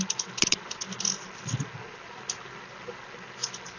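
Computer mouse and keyboard clicks while typing into a text box: two sharp clicks in quick succession just over half a second in, then a few faint key taps.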